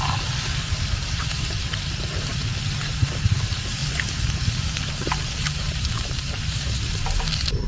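Beef sizzling on a hot round grill pan, with a few light clicks of chopsticks against the pan. The sizzle drops away suddenly near the end.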